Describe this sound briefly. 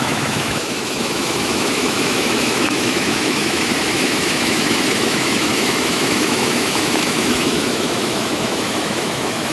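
Rushing water of a small hillside stream swollen by heavy overnight rain, cascading over rocks in short falls.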